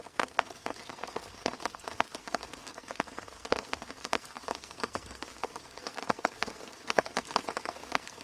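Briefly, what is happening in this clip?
Campfire of small sticks and twigs crackling steadily with many small pops.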